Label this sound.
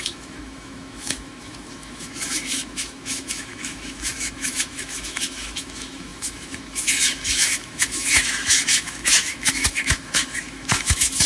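plastic glove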